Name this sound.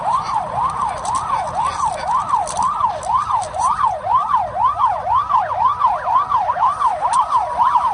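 police siren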